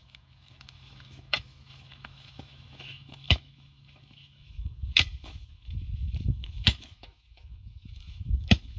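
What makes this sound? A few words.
stone knocking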